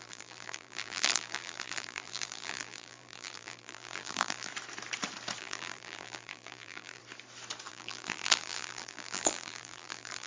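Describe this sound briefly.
Newspaper lining a puppy pen crinkling and rustling as Maltipoo puppies move and paw about on it, with a few louder crackles.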